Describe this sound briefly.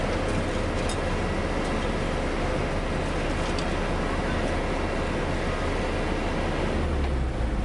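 Heavy diesel truck engine running steadily on a concrete pour site.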